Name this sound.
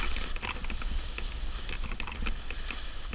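skiing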